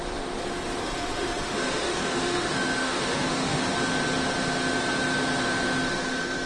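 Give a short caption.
Paddlewheel of a showboat turning and churning the water, a steady rushing wash with a faint steady machine hum under it.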